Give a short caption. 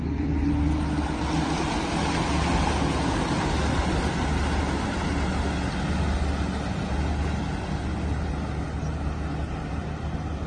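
Water surging and splashing around a small electric delivery van's wheels and body as it drives through a wading trough.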